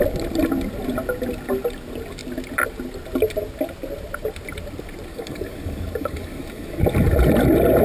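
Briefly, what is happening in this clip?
Scuba diver breathing through a regulator underwater.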